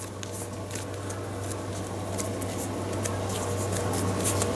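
Hands rolling and pressing a soft ball of bread dough, quiet squishing and skin rubbing with small ticks, over a steady low hum.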